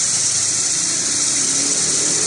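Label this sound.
firework wheel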